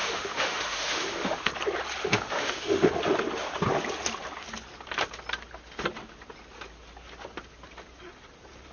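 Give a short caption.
Green bamboo poles knocking and clacking now and then as the bamboo boat frame is handled.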